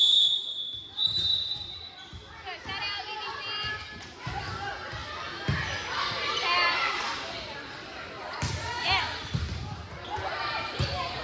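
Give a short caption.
Gym sound of a volleyball match.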